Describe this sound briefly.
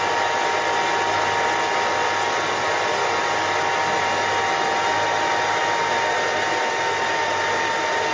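Steady white noise for relaxation and sleep.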